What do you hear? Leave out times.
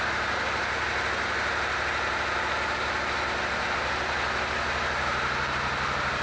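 Suzuki Boulevard C90T's 1462 cc V-twin engine idling steadily just after being started.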